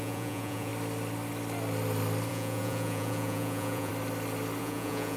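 John Deere compact tractor's three-cylinder diesel engine running at a steady speed, swelling slightly about one and a half seconds in.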